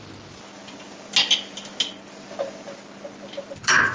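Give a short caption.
Small, sharp metallic clicks of a screwdriver working the screws of a deadbolt's bolt faceplate.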